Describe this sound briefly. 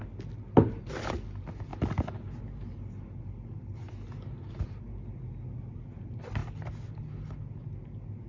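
Packaging being handled.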